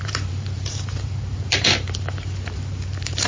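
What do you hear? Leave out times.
Glossy slime squeezed out of a plastic piping bag and handled: irregular sticky crackles and plastic crinkling, coming in a few denser clusters. A steady low hum runs underneath.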